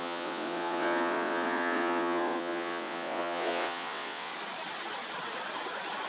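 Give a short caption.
Small sea waves washing up on a sandy shore, a steady rush of surf.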